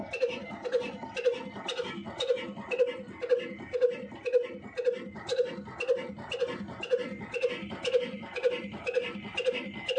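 Old horizontal single-cylinder stationary diesel engine of the Ruston type, with a large flywheel, running steadily. It chugs in an even beat of about two strokes a second, with a sharp click on each beat.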